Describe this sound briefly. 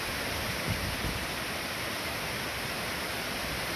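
Water rushing steadily down a small stepped stone weir on a mountain stream.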